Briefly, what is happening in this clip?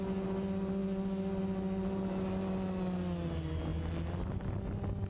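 DJI Phantom quadcopter's electric motors and propellers, heard loud and close from the GoPro mounted on the drone.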